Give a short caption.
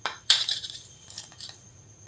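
A metal spoon scraping and knocking against the inside of a stainless-steel mixer-grinder jar, in several short, sharp metallic strokes with pauses between, as ground sesame chutney is scooped out.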